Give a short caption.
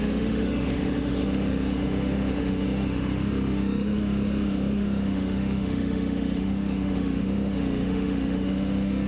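ATV (quad) engine running steadily at a fairly even speed while riding over a rough mountain track.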